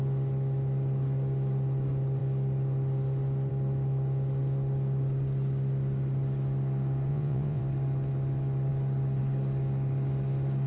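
Jon boat's outboard motor running at a steady cruising speed, a constant even-pitched hum, with water and wind rush under it.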